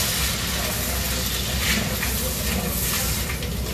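Onions, peppers and celery frying in butter in a cast iron skillet, a steady sizzle, stirred with a wooden spoon, with light scrapes near the end.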